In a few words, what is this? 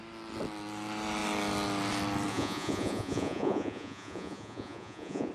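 model airplane engine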